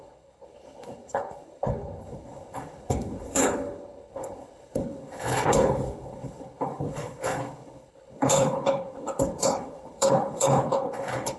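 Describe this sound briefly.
Screwdriver prying at a stubborn plastic retaining clip on a dryer drum support wheel: irregular clicks, scrapes and knocks of steel against the clip and the dryer's sheet-metal cabinet, coming in short bursts with pauses between.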